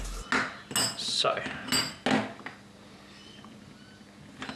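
Machined robot frame parts clinking and knocking as they are set down and fitted together: about six sharp clicks in the first three seconds, then quiet, with a couple more near the end.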